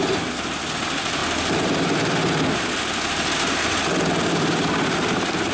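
Large wood chipper running under load as logs are fed through its grooved feed roller into the chipping mechanism: a dense, steady mechanical noise with the engine note shifting, dipping slightly about half a second in and again near the middle.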